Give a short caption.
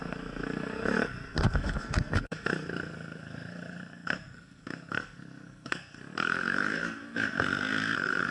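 Dirt bike engine running and revving up and down on a muddy, rutted trail.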